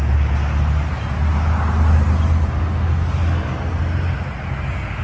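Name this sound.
ambient rumble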